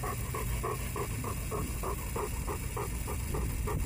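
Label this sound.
dog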